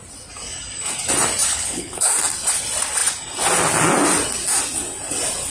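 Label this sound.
rustling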